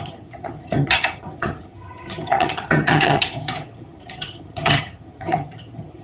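A spoon stirring unmelted squares of dark chocolate in a saucepan, the hard pieces and spoon knocking against the pot in irregular light clicks. The busiest cluster comes about two and a half seconds in.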